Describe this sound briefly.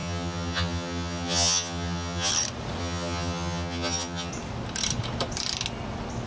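Socket ratchet clicking in short runs, with scattered single clicks, as a 10 mm exhaust nut is undone on a Puch E50 moped engine.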